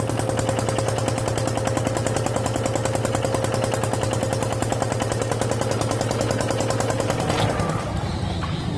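Small boat engine running with a rapid, even putting beat, which drops away about seven and a half seconds in.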